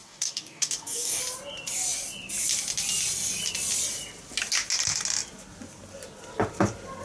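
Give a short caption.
Aerosol spray paint hissing in short bursts through a paper stencil.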